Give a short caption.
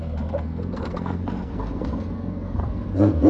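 Suzuki Hayabusa's inline-four engine revving up and down in repeated bursts as the heavy sportbike works its way up steep slickrock. There are two loud spells of revving.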